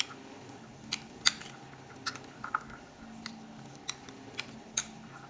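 Metal spoon mashing hot steamed potato in a ceramic bowl: irregular clinks and taps of the spoon against the bowl, over a faint steady low hum.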